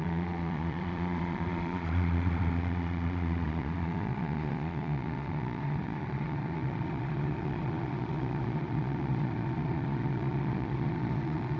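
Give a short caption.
Triumph Speed Triple 1200 RS three-cylinder engine heard through a helmet microphone with wind noise.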